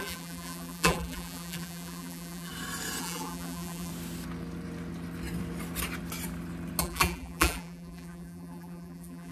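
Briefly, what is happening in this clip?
Spoon stirring vegetables in a stainless steel pot on the stove, with repeated sharp knocks and scrapes of the spoon against the pot.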